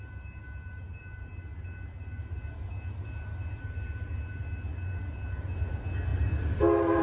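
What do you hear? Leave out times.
Amtrak passenger train with a GE Genesis diesel locomotive approaching, its rumble building.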